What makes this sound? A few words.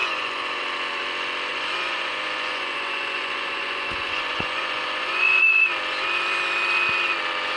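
RC loader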